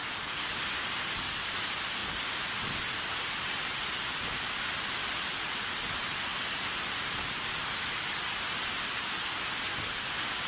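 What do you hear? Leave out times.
Fiber laser tube cutting machine cutting a round metal tube: a loud, steady hiss of the assist-gas jet at the cutting head as the beam burns through the wall, with no breaks.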